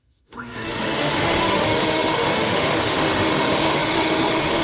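Vacuum suction motor for leaf casting switching on about half a second in, rising quickly to full speed and then running steadily, drawing water out through the wet paper pulp fill.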